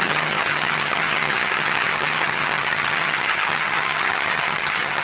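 Studio audience applauding steadily as the wheel is spun, easing off slightly near the end.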